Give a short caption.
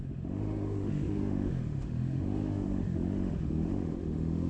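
Dirt bike engine heard from on board while riding a trail, its pitch rising and falling with the throttle and gear changes. The note drops briefly several times, when the rider backs off the throttle.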